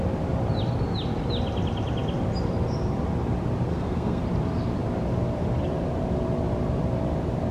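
Steady low mechanical hum, like distant engine or machinery noise. Over it, a bird gives a few quick chirps that fall in pitch about half a second in, then a short trill, with a few faint single calls later.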